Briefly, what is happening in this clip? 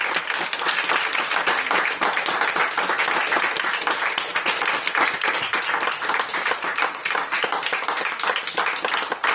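A small audience applauding, a dense patter of many hands clapping.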